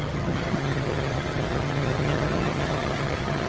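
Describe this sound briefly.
Street ambience with a vehicle engine idling and wind on the microphone.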